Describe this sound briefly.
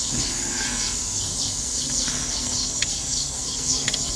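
Insects chirping.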